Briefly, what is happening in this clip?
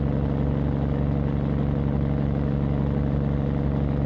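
Fishing boat's inboard engine running steadily at a constant pitch under load while towing a sinking boat on a rope, with the wash of its wake.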